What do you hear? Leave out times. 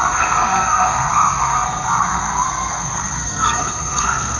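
Hunting hounds baying in repeated calls, over a steady high-pitched drone of insects.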